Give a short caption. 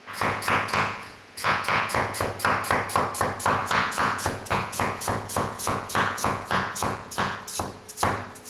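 Kitchen cleaver slicing peeled lotus root on a wooden chopping board.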